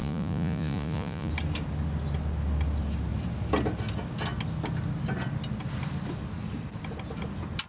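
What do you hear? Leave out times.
Steady low mechanical hum from an unseen running motor, with scattered light metallic clicks and knocks as a camshaft is worked by hand in an LS V8 engine block.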